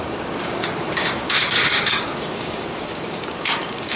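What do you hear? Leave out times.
Ratchet wrench clicking as bolts are tightened.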